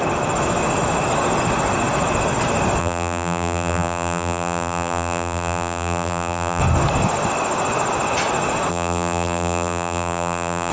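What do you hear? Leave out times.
Steady outdoor night ambience: a constant rumbling hiss under a steady high chirring drone of insects.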